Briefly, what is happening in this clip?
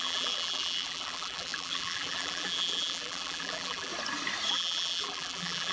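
A diver's breathing through a regulator underwater.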